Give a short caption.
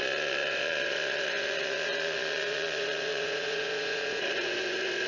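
Ligier JS P320 LMP3 prototype's Nissan V8 at full throttle, heard from the cockpit.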